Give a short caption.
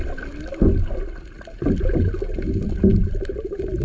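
Muffled underwater sound from a submerged camera: irregular surges of moving water and scattered knocks, over a steady faint hum.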